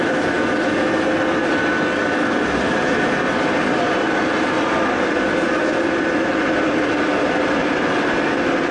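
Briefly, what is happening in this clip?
Moscow Metro train at the platform.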